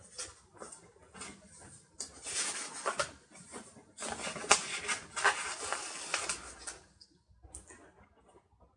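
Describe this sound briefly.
Paper planner sticker sheets being handled and slid over a paper page: papery rustling and scraping in irregular bursts.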